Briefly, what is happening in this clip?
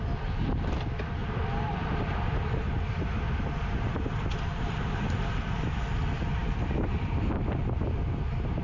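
Steady wind noise buffeting a camera microphone carried on a moving bicycle.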